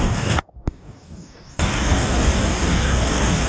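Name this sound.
whitewater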